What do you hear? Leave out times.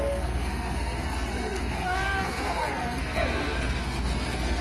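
Steady low rumble of a busy indoor exhibit hall.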